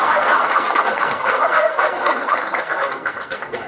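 A group of people laughing together, many voices overlapping, dying down near the end.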